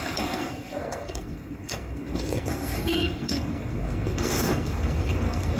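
Metal spoons and forks clinking and scraping against ceramic bowls during a meal, with a few short sharp clinks.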